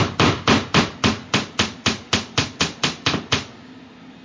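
A hammer tapping a nail into drywall with quick, even strokes, about four or five a second, stopping about three and a half seconds in.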